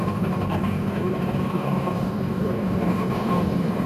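Mercedes-Benz Citaro C2 city bus engine idling at a standstill: a steady low hum with a faint steady whine above it.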